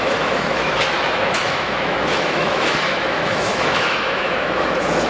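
Ice hockey rink din: a steady wash of arena noise broken by about six sharp knocks, typical of sticks and puck striking the ice and boards.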